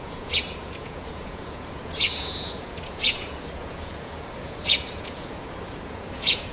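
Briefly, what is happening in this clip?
Small wild birds calling.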